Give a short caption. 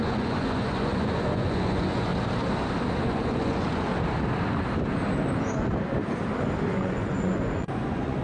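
Berlin S-Bahn electric train running in past the platform.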